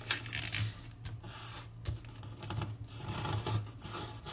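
Square of thin kami origami paper being folded in half and creased by hand: rustling and scraping in short bursts as the fingers slide along the fold, the loudest a sharp crackle about a third of a second in.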